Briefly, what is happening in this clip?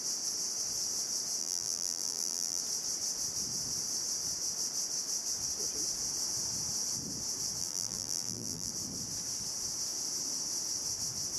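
Loud, steady, high-pitched chorus of tropical insects trilling with a fast, even pulse.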